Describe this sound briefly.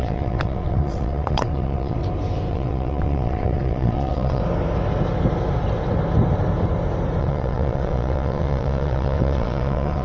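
Diesel locomotive engine idling, a steady low drone with a constant hum.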